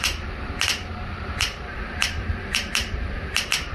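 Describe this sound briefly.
High-voltage spark snapping across the gap of an inline spark tester, fired by an old Mercury outboard ignition's coil and distributor trigger through a switch box.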